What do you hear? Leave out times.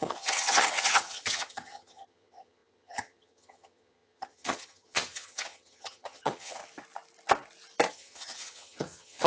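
Plastic shrink-wrap being torn and crumpled off sealed trading-card boxes, in several loud bursts of crinkling, with knocks and clicks from handling the boxes in between. A faint steady hum runs underneath.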